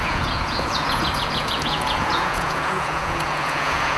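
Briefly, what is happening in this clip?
Small birds chirping: short high chirps scattered throughout.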